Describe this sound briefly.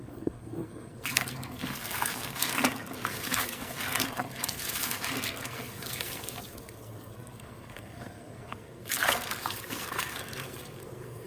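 Water splashing and sloshing in a basin in irregular spurts as kangkong (water spinach) leaves are swished by hand to wash them.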